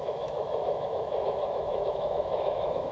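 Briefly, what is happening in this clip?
LGB G-scale garden railway trains running, with electric motors whirring and wheels rolling on the rails.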